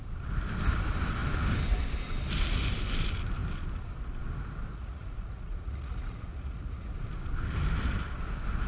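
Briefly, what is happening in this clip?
Wind buffeting the microphone of a camera on a paraglider in flight, a continuous low rumble that swells and eases.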